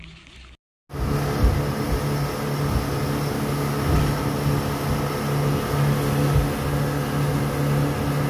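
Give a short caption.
A motorboat's engine running steadily under way: an even, pitched hum with wind and water noise.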